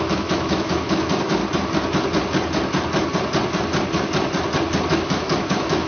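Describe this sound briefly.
CNY computerised embroidery machine stitching, its needle bar cycling in a rapid, even rhythm without a break. The steady motion is the sign of a machine running smoothly with its new needle bar bracket.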